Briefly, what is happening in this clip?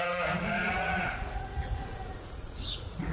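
Sheep bleating repeatedly, about a dozen separate wavering calls from different animals in the flock.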